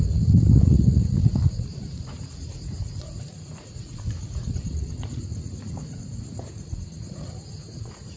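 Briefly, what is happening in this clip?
Crickets chirping at night, a steady high trill throughout.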